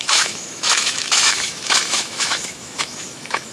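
Footsteps crunching on dry fallen leaves and dirt, about two steps a second, growing lighter near the end.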